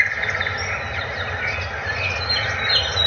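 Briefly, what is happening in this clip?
Several birds chirping and trilling in a busy chorus, over a steady low rumble.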